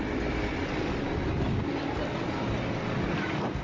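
Steady low rumble and hum of airport apron machinery heard from a stairwell that opens onto the apron, with a single clunk near the end.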